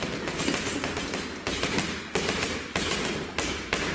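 Boxing gloves hitting a heavy punch bag, a run of repeated thuds with sharp starts.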